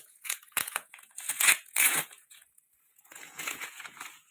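Bubble wrap and plastic parcel wrapping crinkling and crackling as it is handled and cut open with scissors: a run of sharp crackles over the first two seconds, a brief pause, then softer crinkling.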